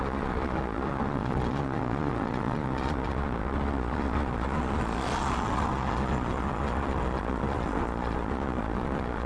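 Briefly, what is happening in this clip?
Steady road and engine noise of a car driving, heard from inside the cabin.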